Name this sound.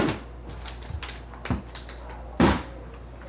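water bottle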